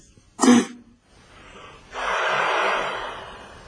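Breath blown hard into a bass tuba with no note sounding. A short puff comes about half a second in, then about a second and a half of breathy rushing air that fades: the player is failing to get a tone.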